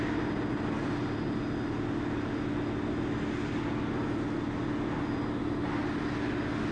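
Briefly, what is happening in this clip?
Indoor ice rink: a steady low mechanical hum, with hockey skate blades scraping and hissing across the ice several times.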